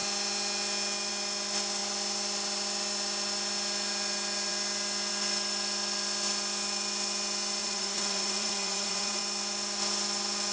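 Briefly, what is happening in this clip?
Gorton 0-16A Super Speed vertical mill spinning a large router bit at high speed as it cuts a channel in a block of Claro walnut, with a shop vac running at the cut. A steady, unbroken machine sound that holds the same pitch throughout.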